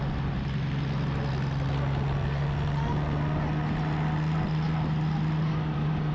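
Tractor engine running steadily at a constant speed under way, a low even drone.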